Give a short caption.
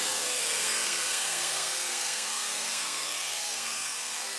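Water hitting a pan of burning cooking oil.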